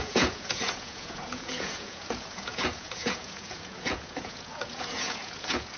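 Water-spinach paste frying in mustard oil in a nonstick kadai with a steady sizzle, while a spatula stirs and scrapes it in irregular strokes about two a second, busiest in the first second. The paste is being cooked down on low heat until it dries.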